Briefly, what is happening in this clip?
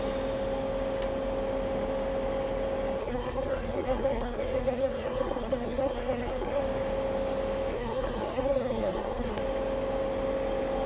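Steady hum with one constant mid-pitched tone over a low even noise, unchanging throughout.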